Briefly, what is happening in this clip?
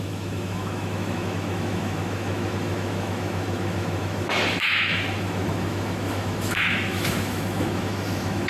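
Snooker balls on a full-size table.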